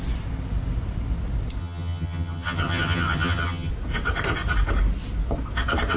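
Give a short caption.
Scratch-off lottery card being scraped with a hand scratcher tool, a faint rasping of rapid back-and-forth strokes in three runs.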